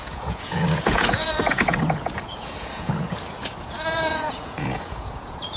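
Zwartbles lambs bleating: a high bleat about a second in, and a louder, longer one about three and a half seconds in.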